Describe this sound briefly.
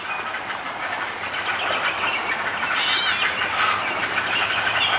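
Great blue heron chicks in the nest giving their rapid, clattering begging calls at feeding time.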